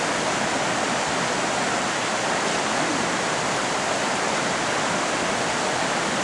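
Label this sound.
river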